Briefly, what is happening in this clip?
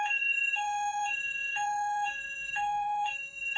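Office building fire alarm sounding.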